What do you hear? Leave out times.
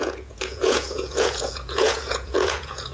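Close-miked eating sounds: crunching a corn tortilla chip dipped in cheese sauce.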